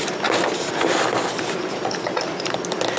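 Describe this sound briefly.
Metal binder clips being fitted onto the edge of a hardbound journal's pages: scattered sharp clicks among paper rustling and handling.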